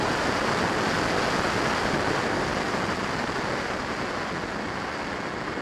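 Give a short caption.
Steady rush of wind over an onboard microphone mixed with the electric ducted fan of a Freewing 70 mm F-35 RC jet in flight. A faint high whine steps down in pitch a few times.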